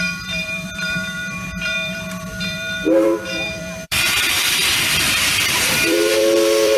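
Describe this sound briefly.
Steam-hauled train running with a steady rumble.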